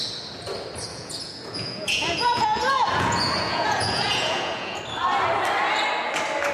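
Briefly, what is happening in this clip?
A basketball bouncing and being dribbled on a hardwood gym floor during play, with players and spectators calling out and talking throughout, all echoing in a large gym hall.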